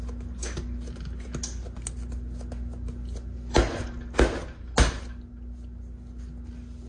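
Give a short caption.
Hands working bun dough on a granite countertop: faint soft taps.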